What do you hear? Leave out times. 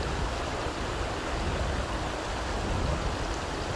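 Small waterfall and stream running over rocks into shallow pools: a steady rush of water, with an uneven low rumble beneath it.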